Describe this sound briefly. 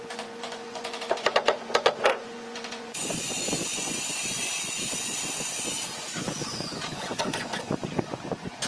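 A hammer driving nails into a plywood cabinet in quick runs of sharp blows, five bursts in a row, over a faint steady hum.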